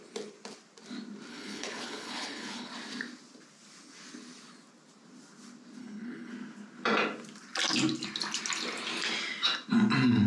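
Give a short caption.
Shaving brush working soap lather over a stubbly face: many quick, soft wet strokes with a faint crackle of bubbles.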